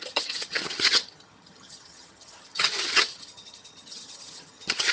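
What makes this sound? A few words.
water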